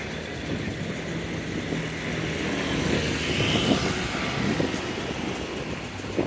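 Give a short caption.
Busy urban high-street ambience.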